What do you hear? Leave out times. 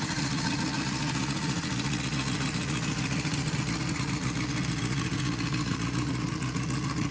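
1975 Honda CB750's air-cooled inline-four engine idling steadily through its four black exhaust pipes.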